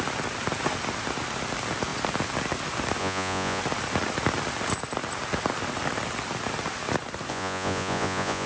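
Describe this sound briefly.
Heavy rain falling steadily, with many separate drop hits.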